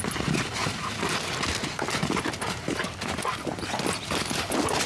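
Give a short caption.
A Doberman and a wolf play-fighting on dry dirt: irregular scuffling and thudding of paws and bodies, with dog noises mixed in.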